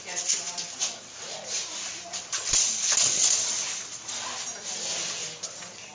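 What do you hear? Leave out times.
Rapier blades striking and clicking against each other in irregular exchanges, with two flurries of rapid contacts, over a low murmur of onlookers' voices.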